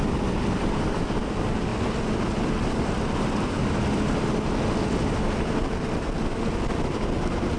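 Kawasaki Z900 inline-four with an aftermarket performance exhaust, pulling steadily at high speed with its engine note holding even. Heavy wind rush on the rider's microphone nearly buries the engine.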